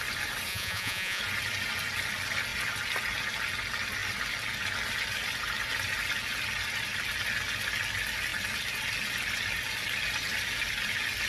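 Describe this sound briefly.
Cubes of pork shoulder sizzling in hot oil in a nonstick wok as they are browned, turned with metal tongs.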